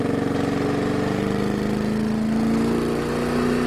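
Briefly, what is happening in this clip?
Late-1970s Briggs & Stratton single-cylinder engine on a Murray push mower running steadily with its blade fitted.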